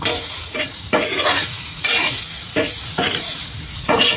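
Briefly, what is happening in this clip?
Diced potatoes and green vegetable cubes frying in oil in a wide pan, with a steady sizzle while a metal spoon stirs and scrapes them in quick, repeated strokes.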